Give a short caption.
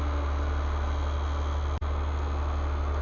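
Heavy diesel engine of a tow truck idling steadily, a deep even hum.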